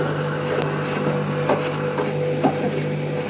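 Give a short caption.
Candy front-loading washing machine in its pre-wash, tumbling a half load of tea towels through water: a steady motor hum with splashing and sloshing.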